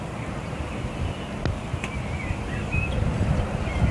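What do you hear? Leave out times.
Outdoor ambience: faint chirping of small birds over a steady low rumble, with a few sharp clicks.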